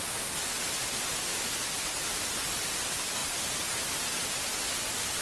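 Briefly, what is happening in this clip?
Steady, loud static hiss of the kind heard from a worn VHS security tape, unchanging throughout.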